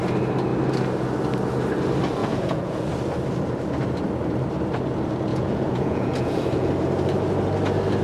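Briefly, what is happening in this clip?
Motorhome engine and road rumble heard from inside the cab while driving, steady and loud, with the engine note changing a few times as the speed changes.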